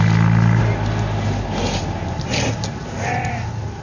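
A bull's long, low moo that breaks off a little under a second in.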